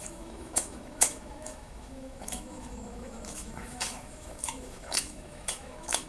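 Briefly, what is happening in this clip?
A person chewing soft kheer and malpua close to the microphone, with many sharp, irregular mouth clicks and smacks throughout.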